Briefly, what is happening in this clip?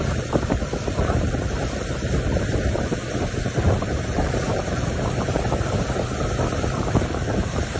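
Speedboat running at speed under a Suzuki 150 outboard motor, the engine and rushing wake spray heard through heavy wind noise on the microphone. The sound is a steady, dense rush with no let-up.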